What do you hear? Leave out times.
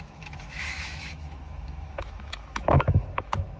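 Takeout burger being handled in its paper wrapper and bag: a short rustle.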